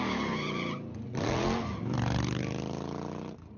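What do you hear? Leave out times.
Indian Scout's liquid-cooled V-twin through a Dirty Bird Concepts aftermarket exhaust, revved in rapid throttle blips.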